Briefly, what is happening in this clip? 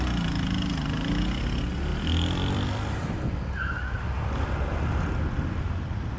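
Traffic waiting at a light, with engines idling in a steady low rumble.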